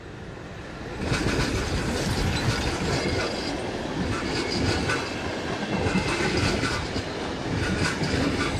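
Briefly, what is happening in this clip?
A train hauled by a VR Class Hr1 steam locomotive passing close by at speed.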